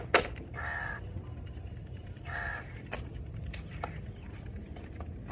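A crow cawing twice, about two seconds apart, the first call about half a second in. Just before it come two sharp knocks, the loudest sounds, and a few fainter clicks follow later.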